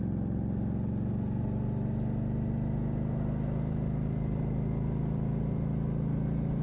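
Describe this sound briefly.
Motorcycle engine running steadily while cruising, with wind rush on the microphone.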